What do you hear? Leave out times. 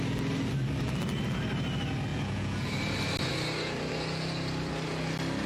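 Supercharged, alcohol-burning 8.2-litre Chevrolet V8 held at high, steady revs during a burnout, heard from inside the ute's cabin.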